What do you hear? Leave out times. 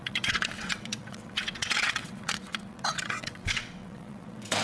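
Die-cast metal toy cars clinking and clattering against one another as they are handled and shifted in a pile, in irregular runs of clicks, over a steady low hum.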